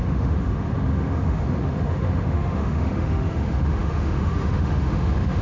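Steady low rumble of a vehicle engine idling.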